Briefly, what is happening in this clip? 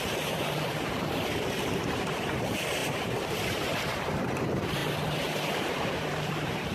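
Wind buffeting the microphone over the rush and slap of choppy waves against the hull of a 19-foot O'Day Mariner sailboat under sail in rough, confused water.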